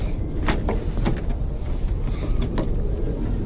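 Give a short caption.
Plastic interior trim panel on a 2013 Toyota Sienna's rear liftgate being pried loose with a screwdriver: scattered small clicks and creaks of plastic over a low steady background rumble.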